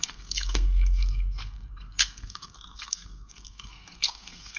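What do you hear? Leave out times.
Close-up eating sounds of a person chewing chicken kottu: wet chewing, lip smacks and small mouth clicks, irregular and continuous.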